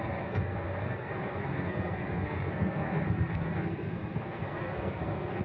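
Grove GMK5130 mobile crane's carrier diesel engine running steadily under hydraulic load while the outrigger jacks level the crane.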